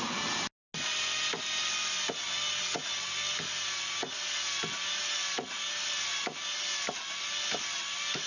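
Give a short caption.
Small hand-forged hatchet chopping into a bamboo pole.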